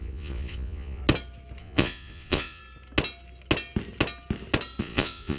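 Rifle firing a rapid string of shots at steel targets, each shot followed by the ring of a struck steel plate. About a dozen shots start about a second in, spaced apart at first and then quickening to three or four a second.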